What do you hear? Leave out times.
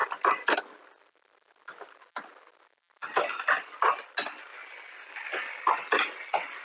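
Computer keyboard typing: irregular sharp key clicks in short runs, with brief pauses between them.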